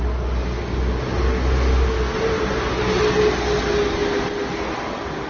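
Giant wooden spinning top turning on its base, a steady rumbling whir with a faint hum that swells and then eases off.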